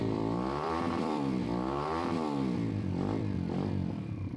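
Yamaha XTZ 125's single-cylinder four-stroke engine, fitted with a reworked head, hotter cam, larger carburettor and aftermarket exhaust, running and being revved up and down several times. It dies away right at the end.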